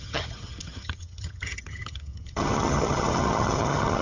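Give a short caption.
Scattered sharp crackles and snaps.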